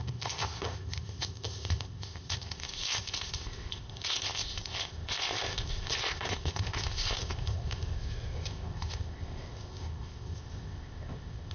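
Foil Pokémon TCG booster pack wrapper torn open and crinkled by hand, a run of crackling rips that is loudest from about three and a half to seven seconds in, then dies down to quiet handling.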